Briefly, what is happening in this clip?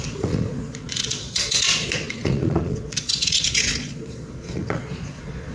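Kitchen knife slicing a raw peeled potato into slabs and sticks, each cut ending in a crisp knock on the wooden cutting board.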